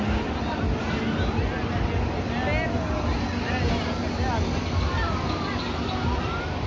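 Crowd hubbub at a fairground midway: many overlapping voices and calls, over a steady low rumble and hum.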